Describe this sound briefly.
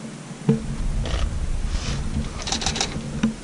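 Camera shutters clicking, first singly.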